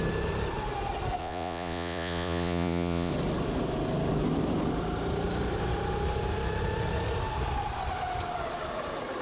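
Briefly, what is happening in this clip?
Sodi RT8 rental kart's engine at racing speed, heard from the driver's seat. Its pitch climbs along the straights and drops off into each corner, over and over.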